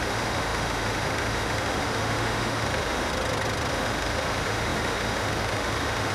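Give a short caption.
Level-crossing warning bells ringing steadily while the barriers stay down.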